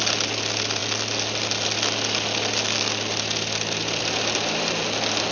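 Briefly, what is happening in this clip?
Skyranger microlight's engine and propeller running at steady takeoff power through the takeoff run and climb-out, a loud even drone.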